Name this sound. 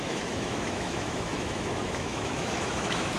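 surf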